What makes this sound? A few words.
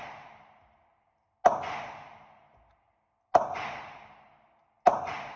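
gunshot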